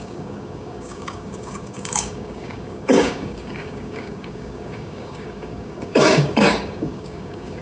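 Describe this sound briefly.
A man coughing into his fist.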